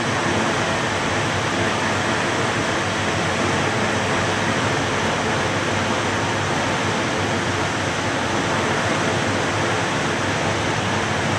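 Steady, even rushing noise of a ventilation system, with no distinct knocks or clicks standing out.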